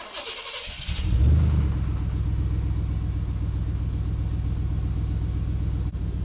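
A door thud, then a Chevy OBS Z71 pickup's V8 cranks on the starter for about a second, catches with a brief flare in revs and settles into a steady idle. It exhales through a freshly welded-in Borla XR1 muffler with the catalytic converters still in place, and sounds a whole lot quieter.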